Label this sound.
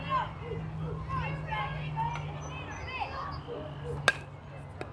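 bat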